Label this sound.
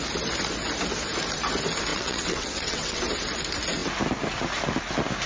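hail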